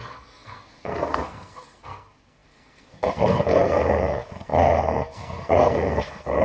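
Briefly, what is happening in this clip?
Golden retriever growling in rough, repeated bursts while pulling on a rope toy in tug-of-war: playful growling, not aggression.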